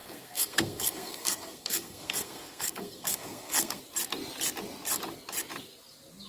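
A string of light metallic clicks, about three a second, with faint scraping between them, from the knotter parts of a John Deere 346 square baler being worked by hand during assembly. The clicks die away shortly before the end.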